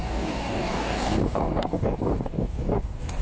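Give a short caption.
Wind rumbling on a moving microphone.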